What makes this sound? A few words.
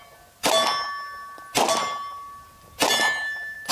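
pistol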